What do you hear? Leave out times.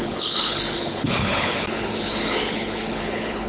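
Heavy stone thuds and knocks of Atlas stones on the floor and loading platform, echoing in a large metal-walled hall.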